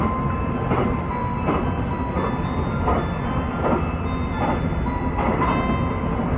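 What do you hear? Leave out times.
JR Shikoku 2000 series diesel express train running, heard from inside the driver's cab.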